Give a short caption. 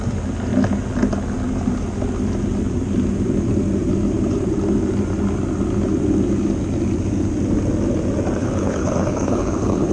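N-scale model freight train running along the track toward the camera: a steady rumble of wheels on the rails with small clicks at the rail joints and a faint high motor whine, growing louder as the train comes close.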